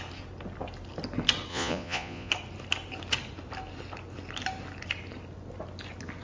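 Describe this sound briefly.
A person eating rice from a stainless steel bowl with chopsticks, close up: the chopsticks click and scrape against the metal rim while he chews. Several louder slurps come as food is sucked in from the bowl's edge.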